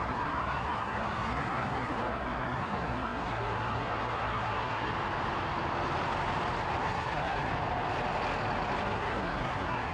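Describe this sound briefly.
Steady rushing roar of a Boeing 777-300ER's GE90-115B jet engines as the airliner comes in on final approach, with a low hum beneath.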